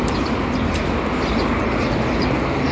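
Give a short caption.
Steady outdoor background noise of distant road traffic and wind on the microphone, with a few faint bird chirps.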